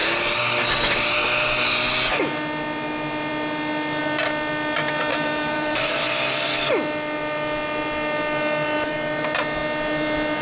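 Handheld sander with a round pad deburring the edges of an aluminum tray: it spins up with a whine and hiss and runs about two seconds, then runs again for about a second in the middle, each time winding down with a falling whine. A few sharp clicks come between the runs over a steady machine hum.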